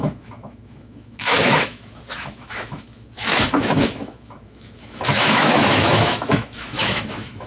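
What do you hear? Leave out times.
Old burlap and padding being torn and pulled off a stock 1951 Chevy truck seat's rusty steel spring frame: irregular ripping, rustling and scraping.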